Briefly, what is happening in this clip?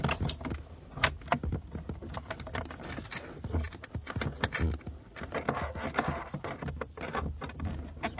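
Hands working in the open glovebox recess while a dash camera's USB cable is routed: irregular plastic clicks, knocks and rustling.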